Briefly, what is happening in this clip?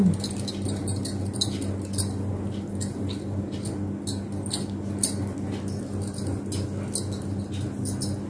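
Glass bangles clinking lightly in many small clicks and fabric rustling as hands smooth out a blouse, over a steady low hum.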